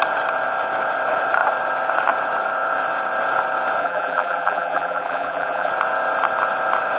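Steady drone of a boat under way, with the hiss of wind and water and scattered faint ticks.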